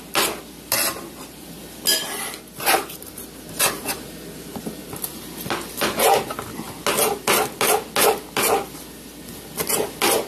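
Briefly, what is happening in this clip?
Kitchen knife dicing a green bell pepper, the blade tapping sharply on a hard plate used as a cutting surface.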